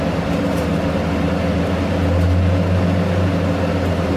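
A steady low mechanical hum with a few held tones, growing louder for about two seconds in the middle.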